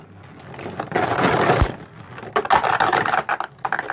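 Two Beyblade Burst spinning tops, Spryzen Requiem and Revive Phoenix, spinning and clashing in a plastic stadium. Rapid clacking hits sound over a scraping whir of the tips on the stadium floor.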